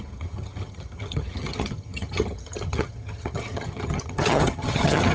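Cardboard box with a clear plastic window being handled and opened: faint taps and rustles, then two louder scraping, crinkling sounds near the end.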